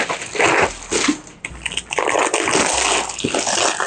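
Clear plastic wrapping crinkling in irregular bursts as it is pulled off a soundbar by hand.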